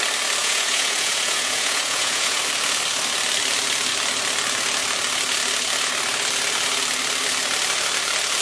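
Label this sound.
machine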